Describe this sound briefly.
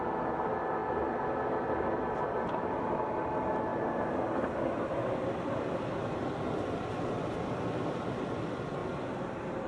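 Summit gap-bed engine lathe running with its chuck spinning.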